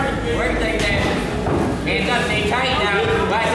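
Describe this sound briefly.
A voice goes on continuously over a steady low hum, with a few short knocks, such as gloved punches landing.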